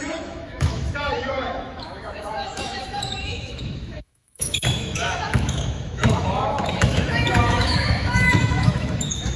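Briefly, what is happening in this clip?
A basketball being dribbled on a hardwood gym floor during play, with indistinct voices of players and spectators echoing in the large gym.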